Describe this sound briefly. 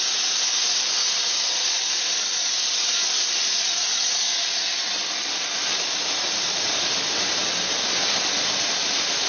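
BR Britannia-class 4-6-2 steam locomotive 70014 and its coaches running through a station, heard as a loud, steady hiss.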